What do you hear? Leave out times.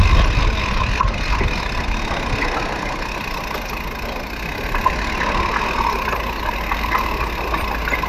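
YT Jeffsy mountain bike rolling slowly down a rough rock slab.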